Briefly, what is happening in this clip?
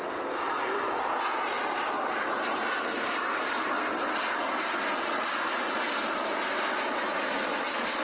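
Fighter jet engine noise from a display flypast overhead, loud and steady throughout.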